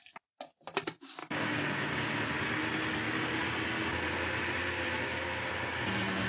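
A few brief clicks and knocks, then about a second and a half in an electric blender starts and runs steadily, grinding soaked moong dal with a little water into a fine paste.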